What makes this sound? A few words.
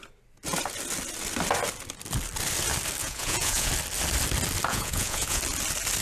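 plastic bag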